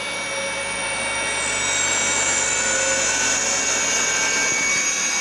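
Small three-phase induction motor on a Powtran variable-frequency drive running smooth and quiet, well above its 50 Hz rating. Its whine climbs slowly in pitch as the drive is stepped up from about 115 Hz to 138 Hz.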